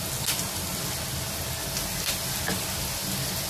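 Samosa rolls frying in hot oil in a pan: a faint steady sizzle, broken by three sharp clicks, the loudest about two-thirds of half a second in.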